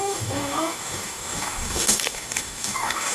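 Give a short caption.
Puppies whining in many short calls that bend up and down in pitch as they play.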